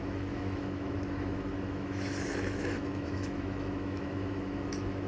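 Steady hum of a wall-mounted air conditioner. A short hissing noise comes about two seconds in, and a few light clicks near the end.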